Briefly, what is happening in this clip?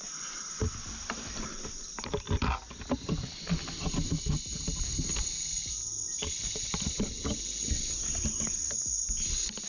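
Steady high-pitched chorus of crickets, with irregular rustles and knocks on top.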